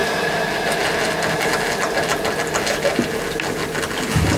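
Spinning cutter head of an engine-block resurfacing machine whirring steadily as it runs down after a pass, its tones slowly fading. A light click about three and a half seconds in, and a low rumble comes in near the end.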